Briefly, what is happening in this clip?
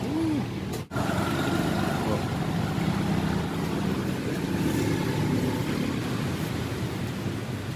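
Busy roadside ambience: indistinct background voices and passing road traffic, with occasional sharp clinks of a metal spoon against a glass plate.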